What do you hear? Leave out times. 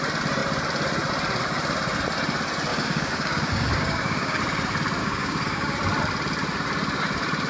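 A small engine running steadily.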